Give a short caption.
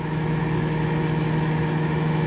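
Microwave oven running with a steady hum, while grubs heating inside it burst with sharp pops.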